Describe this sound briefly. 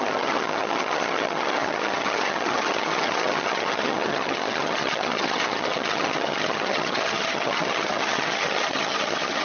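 Steady helicopter noise heard from on board: rotor and engine running without a break, with a thin steady high whine over it.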